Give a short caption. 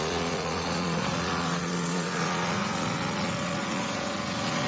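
Automatic copy wood lathe running, its cutter turning a square wooden blank into a shaped spindle: a steady motor hum under a continuous noise of cutting wood.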